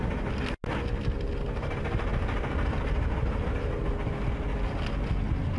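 Roller coaster chain lift running as the train climbs the lift hill: steady mechanical noise with a faint hum, broken by a split-second gap of silence about a second in.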